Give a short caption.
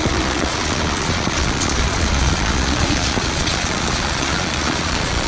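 Heavy rain falling steadily on roofs and pavement, an even hiss with a few sharper drip ticks scattered through it.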